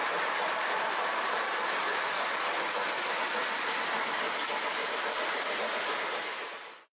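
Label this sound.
model train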